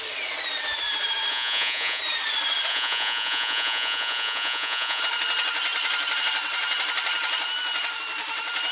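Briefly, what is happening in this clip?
Corded electric drill boring a hole under load.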